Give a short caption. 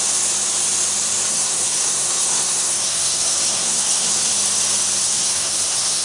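Single-engine propeller plane's engine and propeller droning inside the cabin on a landing, with a steady rush of airflow noise.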